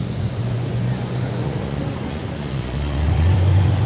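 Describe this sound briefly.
Street traffic noise with a motor vehicle's engine running close by.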